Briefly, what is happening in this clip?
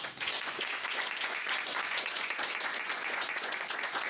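Audience applauding.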